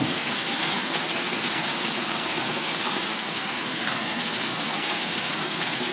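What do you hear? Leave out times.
Heavy rain pouring steadily onto a concrete backyard, hissing and splashing, with scattered sharper drops striking hard surfaces.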